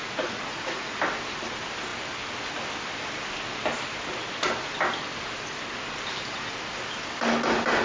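Tofu and ground chicken sizzling steadily in a stainless steel wok over a gas flame, with light scrapes and taps of a wooden spatula against the pan. About seven seconds in, three loud knocks of the spatula on the wok, the pan ringing briefly.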